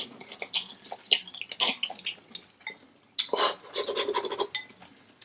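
Close-miked eating of spicy instant noodles: wet mouth clicks and chewing, with longer slurps about three and a half seconds in and again near the end.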